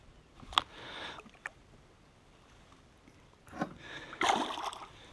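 Handling knocks in a canoe, then a splash and water sloshing about four seconds in as a largemouth bass is let back into the water, with a sharp knock near the end.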